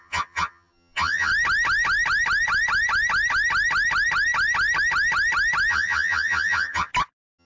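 Car alarm going off: four short beeps, then a fast repeating rising whoop, about five sweeps a second, for nearly six seconds, ending with two more short beeps.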